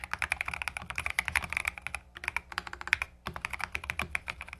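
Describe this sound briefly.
Fast, continuous typing on a custom 60% mechanical keyboard with a 3D-printed PLA case, NK Silk linear switches and MT3 keycaps, the case dampened with foam and poly-fil: a dense stream of keystrokes.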